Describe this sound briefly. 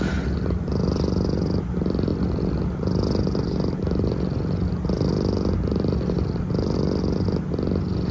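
Domestic cat purring steadily, swelling and fading with each breath in and out.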